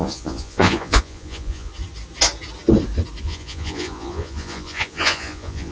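Paintbrush strokes on watercolour paper: soft, faint scratchy brushing with scattered light taps and clicks of the brushes, and a couple of longer strokes about two and a half and five seconds in.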